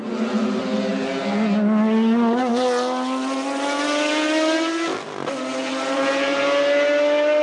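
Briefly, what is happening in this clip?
Maserati MC12 Corsa's V12 engine accelerating hard, its note climbing steadily in pitch.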